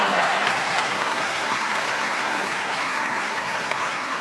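Lecture audience applauding, a dense patter of many hands clapping that slowly fades.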